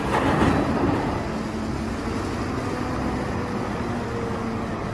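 Caterpillar 992G wheel loader's diesel engine running under load as its raised bucket tips a load of earth into a dump truck. The noise is steady, a little louder during the first second.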